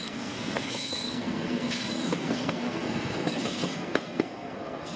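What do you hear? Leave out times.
A British Rail Class 50 diesel locomotive passes close by with its English Electric V16 engine running hard.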